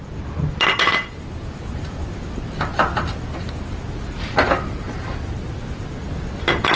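Metal parts of a horizontal pellet mill's die head clinking and knocking as the perforated die plate and its retaining ring are handled and taken off by hand. Scattered single clinks a second or two apart, with two close together about two-thirds of the way through.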